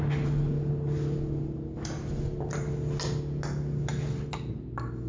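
Footsteps on a hardwood floor: light, sharp clicks about two or three times a second over a steady low electrical hum.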